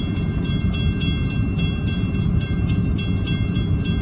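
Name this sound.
crossing bell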